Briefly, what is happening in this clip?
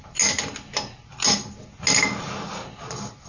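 Irregular sharp metallic clicks and knocks, about eight of them.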